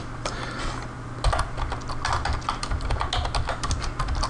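Typing on a computer keyboard: an irregular run of keystroke clicks, about three or four a second, with a short pause about a second in.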